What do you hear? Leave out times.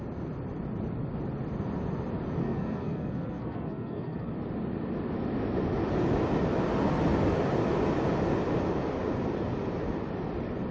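Rushing wind noise from air streaming over the on-board camera's microphone on a Multiplex EasyStar foam radio-control glider while it slope-soars, with no motor heard.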